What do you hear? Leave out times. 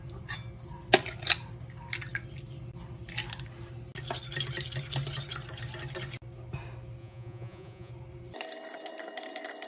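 Ceramic bowl and cutlery clinking and knocking on a tiled countertop.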